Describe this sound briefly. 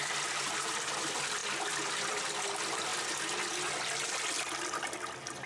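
Toilet flushing.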